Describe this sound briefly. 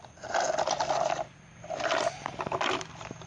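Loose gravel and stone chips scraping and crunching as a plastic toy tractor is handled and pushed over them, in several short bursts with sharp clicks of stone on stone.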